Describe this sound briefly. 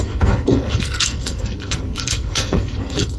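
Scattered soft thumps and rustles of an Abyssinian cat leaping and landing on bedding while chasing a feather wand toy.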